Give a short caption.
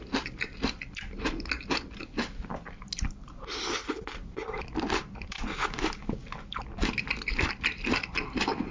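Close-miked chewing of a mouthful of cream cake: rapid, wet mouth clicks and smacks that keep coming without a break.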